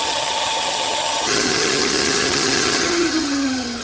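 Vacuum cleaner running, drawing air through a sock stretched over its nozzle: a steady hiss with a motor whine that is higher for the first second and a half. Near the end the whine falls in pitch and the sound fades as the motor is switched off and winds down.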